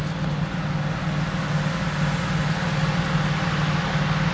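Nissan Frontier pickup's engine running with a steady low drone and no change in pitch.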